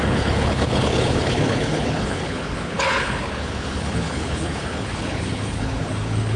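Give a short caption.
Street traffic on a wet city road, engines running past.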